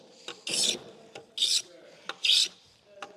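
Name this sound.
hand tool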